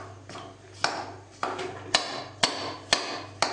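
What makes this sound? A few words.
spoon on pan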